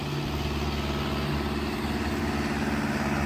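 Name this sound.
tractor engine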